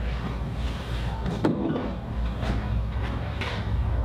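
A single sharp knock about one and a half seconds in, over a steady low background rumble.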